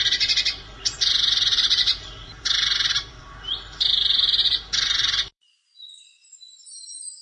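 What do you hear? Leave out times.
Blue tit calling.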